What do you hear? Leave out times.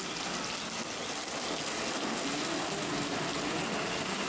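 Single rotating brush of a Bitimec wash machine scrubbing the side of a camper under water spray: a steady hiss of spraying and splashing water.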